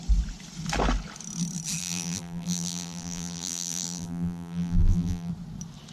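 Spinning reel being cranked: a hissing whir with a faint high steady tone, in two stretches, the second ending a little before four seconds in. A brief swish comes about half a second in, and dull low knocks come now and then.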